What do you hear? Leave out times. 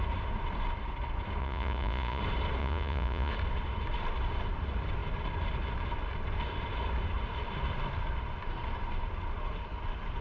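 Motorcycle riding along with its engine running, heavy wind rumble on the microphone, and a steady high whine.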